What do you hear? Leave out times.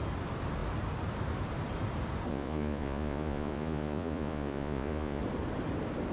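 Mountain stream rushing over boulders.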